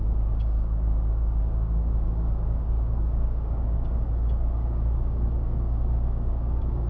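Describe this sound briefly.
Steady drone of a MAN TGA truck's diesel engine and tyres, heard from inside the cab while cruising.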